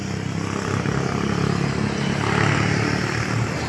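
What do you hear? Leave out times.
Light road traffic.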